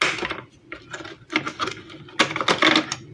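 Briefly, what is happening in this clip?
Hard plastic parts of an inkjet printer being handled and taken apart.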